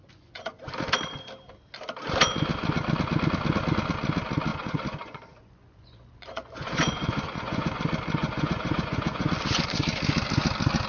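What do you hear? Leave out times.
Predator 212cc single-cylinder four-stroke engine being pull-started: two pulls that don't catch.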